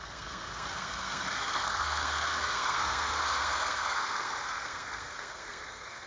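OO gauge model train with a long rake of Pullman coaches running past on the garden track: a steady rushing rattle of wheels on rail that swells as the train comes closest, about two and a half to three and a half seconds in, and then fades as it moves away.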